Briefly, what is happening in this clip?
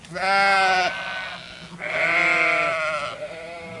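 A flock of sheep bleating.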